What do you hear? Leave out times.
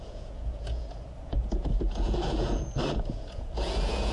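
Ryobi cordless drill driving a windshield-removal winder that pulls the cutting line through the urethane: a few short trigger spurts.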